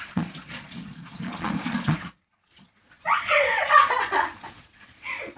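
Water sloshing with rubbing and handling noise, cut off by a moment of silence, then a girl laughing loudly about three and a half seconds in, with a shorter burst near the end.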